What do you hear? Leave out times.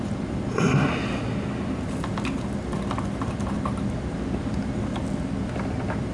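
Small clicks and taps from hand soldering on a circuit board, with the iron, solder wire and board being handled, over a steady low hum.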